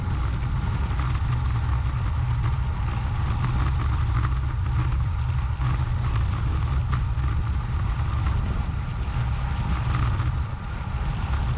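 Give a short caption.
Wind rumbling over the microphone while cycling at speed: a loud, steady low rumble with a steady higher hum above it.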